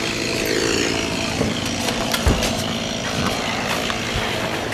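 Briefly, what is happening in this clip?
An engine running steadily.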